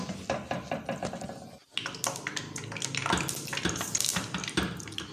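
Hot cooking oil crackling and sizzling in a kadhai, heated for deep-frying, with a brief break in the sound about one and a half seconds in.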